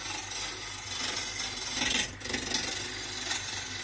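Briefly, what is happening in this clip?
A turning gouge cutting a spinning wood blank on a wood lathe: a continuous scraping hiss of shavings peeling off, swelling and dipping as the tool bites in and eases off, over the steady low hum of the lathe running.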